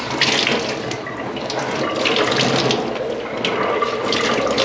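Water squeezed out of a wet towel being wrung by hand, dripping and splashing onto a stainless steel tub floor in faint, uneven bursts.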